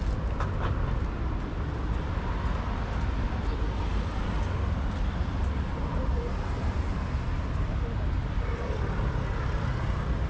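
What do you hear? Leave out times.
Steady city traffic noise from cars passing on the road alongside, a continuous rumble with no single vehicle standing out.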